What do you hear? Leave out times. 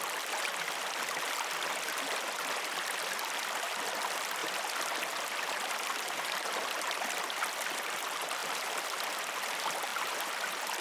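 Steady, even sound of flowing, trickling water.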